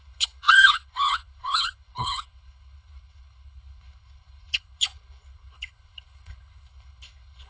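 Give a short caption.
Baby macaque calling.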